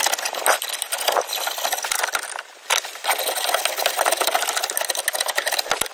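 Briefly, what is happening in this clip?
Drawknife shaving the bark off a green hophornbeam stick clamped in a bench vise: repeated rough scraping strokes, each peeling off a shaving.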